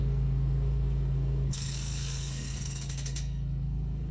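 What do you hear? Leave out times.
Metal gate being pushed open.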